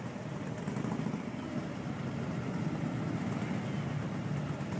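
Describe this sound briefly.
Engines of a group of touring motorcycles and trikes running at low speed as they pull out one after another, the rumble growing steadily louder as the bikes come closer.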